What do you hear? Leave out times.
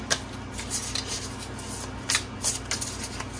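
A deck of tarot cards being shuffled by hand in short, uneven bursts of papery swishes and taps, over a steady low hum.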